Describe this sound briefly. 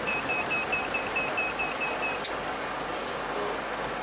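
Steady road and engine noise heard from inside a moving vehicle in traffic.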